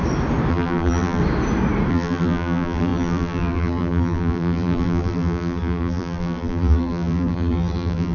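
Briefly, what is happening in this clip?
Low steady rumble of a departed R46 subway train fading along the elevated line, with small birds chirping now and then.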